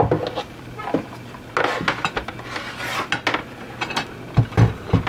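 Handling noise on a hard countertop: a scatter of light clicks and clinks as the charge-lead cables and a battery charger are moved about, with a heavier knock a little under five seconds in.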